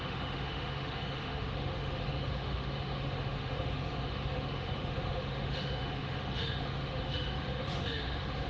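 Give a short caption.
Metra EMD F40PH diesel locomotive moving a bilevel commuter train slowly past, its V16 two-stroke engine running with a steady low drone.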